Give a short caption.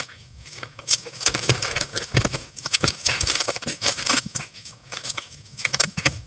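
Irregular clicks, clacks and light rattles of a compact Macintosh SE/30 being taken apart by hand: cable connectors pulled, a crinkly metal shield and chassis parts handled, and a screwdriver working on the metal chassis.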